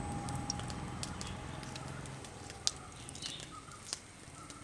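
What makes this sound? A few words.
frying pan oil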